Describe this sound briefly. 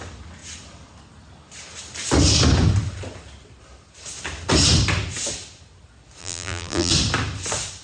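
Kicks landing on a freestanding striking dummy and punch bag.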